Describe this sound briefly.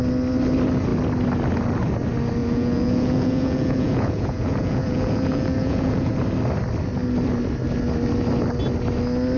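Kawasaki Ninja ZX-6R's inline-four engine under way, heard from on the bike.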